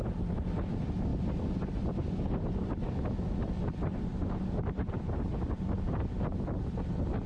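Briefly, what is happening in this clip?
Small fishing boat's engine running steadily with a constant low hum, under heavy wind noise on the microphone.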